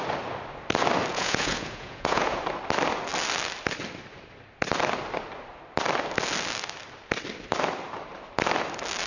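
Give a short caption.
Weco Red Star 4 firework battery firing shot after shot: about twenty sharp reports, each fading quickly.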